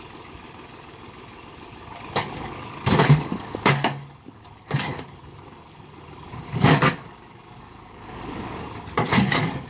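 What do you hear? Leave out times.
New Holland tractor's diesel engine working as its front loader pushes rocks, the engine note shifting in pitch.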